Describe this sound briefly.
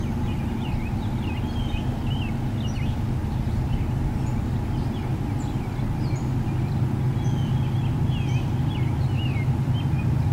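Birds chirping and calling.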